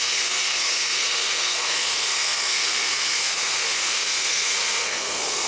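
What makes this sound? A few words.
die grinder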